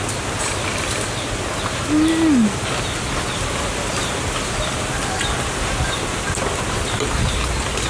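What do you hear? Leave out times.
A metal spoon clicking a few times against a ceramic bowl during eating, over a steady outdoor background of insects.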